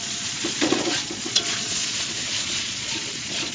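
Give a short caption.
Fried rice sizzling in a wok, stirred and scraped with a metal spatula, with frequent sharp clicks of the spatula against the pan over a steady hiss.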